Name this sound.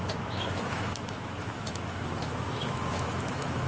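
fire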